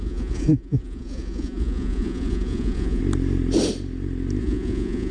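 Honda CBR600F's inline-four engine, fitted with an aftermarket Scorpion exhaust, running at low revs in slow traffic. Two brief clicks come about half a second in and a short rush of noise near three and a half seconds in, and the engine note shifts slightly just after.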